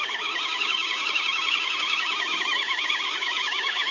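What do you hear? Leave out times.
Electric drive motors and geartrains of two RC trucks, a GMade Komodo and an HSP Pangolin, whining under load as they pull against each other on a chain in mud.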